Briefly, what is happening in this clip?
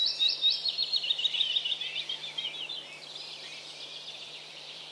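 Songbirds singing, with chirps and fast trilling runs that are loudest in two spells, over a faint steady low hum.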